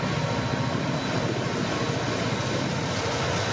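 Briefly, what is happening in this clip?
A diesel freight train led by four EMD SD70 locomotives and a CN SD75 passes close.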